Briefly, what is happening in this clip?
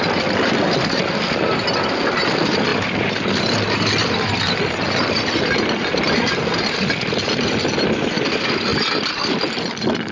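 Experimental harsh-noise / musique concrète recording: a dense, continuous wash of noise shot through with many small clicks.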